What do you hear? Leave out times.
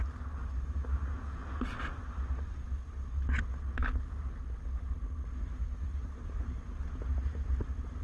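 Wind rumbling low and steady on an action camera's microphone on a sailing catamaran.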